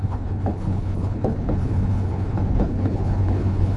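A steady low hum and room noise, with short faint squeaks and taps of a pen writing on a board every half second or so.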